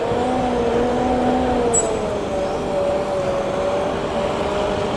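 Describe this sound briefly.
Jet engines of an Airbus widebody airliner on final approach.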